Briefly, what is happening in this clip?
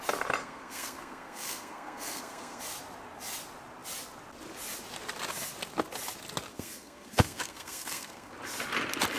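Kitchen work at a sundae stall.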